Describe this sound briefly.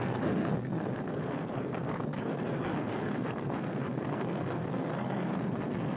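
Quad bike engine pulling away.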